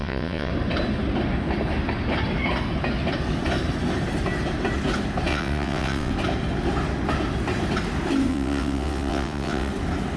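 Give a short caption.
Long freight train rolling past, steel wheels clicking over rail joints under a steady rumble.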